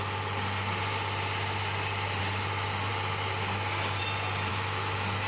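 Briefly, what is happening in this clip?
Diesel engine of a rail-mounted track maintenance machine idling steadily with a constant low hum.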